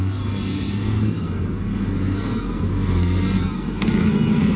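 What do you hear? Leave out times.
Heavy diesel engine of a loaded dump truck running under load.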